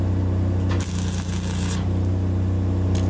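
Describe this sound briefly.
Flux-cored arc welding with Lincoln Innershield NR-233 wire.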